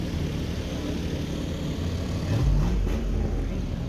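A car engine briefly revving, its pitch rising quickly about two and a half seconds in, over a steady low rumble.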